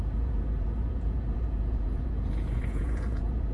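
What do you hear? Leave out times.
Steady low rumble of a car idling, heard inside the cabin.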